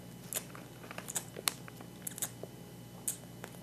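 A person chewing a mouthful of Lemonhead & Friends chewy candies: faint, irregular wet clicks and smacks of the mouth and teeth.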